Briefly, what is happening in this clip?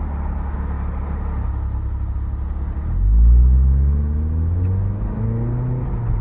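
Turbocharged Mazda MX-5 engine heard from inside the cabin while driving, with a steady low road rumble.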